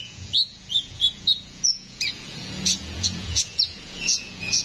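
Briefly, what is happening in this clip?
Male sunbird singing.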